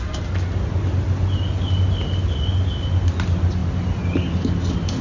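A bird calls four quick chirps about one and a half seconds in and one more near the end, over a steady low rumble, with a few light clicks and knocks as a metal cooking pan is handled and set on the stove.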